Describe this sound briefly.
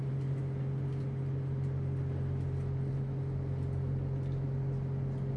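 Class 175 diesel multiple unit heard from inside the passenger carriage: a steady low drone from its diesel engine.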